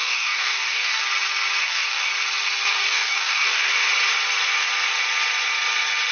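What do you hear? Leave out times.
A hand-lever bench shear clunks as it cuts steel strip.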